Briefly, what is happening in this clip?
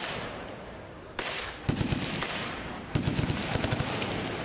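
Several machine guns firing full-auto on a firing line at once. Long rapid bursts overlap into near-continuous gunfire.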